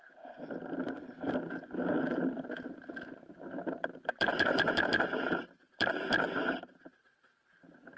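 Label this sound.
paintball marker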